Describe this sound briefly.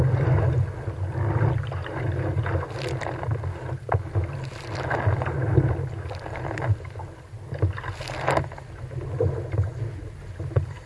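Choppy sea water sloshing and slapping against a surfski's hull as it is paddled downwind through wind waves, with irregular splashes from waves and paddle strokes over a steady low wind rumble, heard through a camera mounted on the deck.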